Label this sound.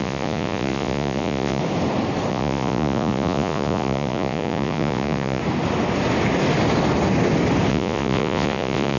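ocean waves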